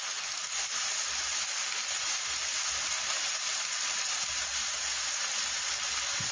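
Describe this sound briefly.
Bone-in pork chops frying in an electric multicooker pan: a steady, even sizzle throughout.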